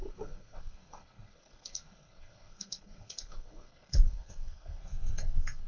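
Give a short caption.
Computer keyboard typing: irregular key clicks in short runs with pauses.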